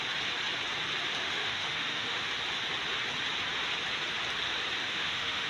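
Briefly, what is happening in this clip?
Heavy rain falling steadily on garden foliage and a wet dirt path, an even hiss with no breaks.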